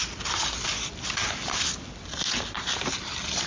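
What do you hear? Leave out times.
Paper pages of a handmade junk journal rustling as they are turned, lifted and unfolded by hand, in irregular bursts of rustle with the odd sharp tick of a page edge.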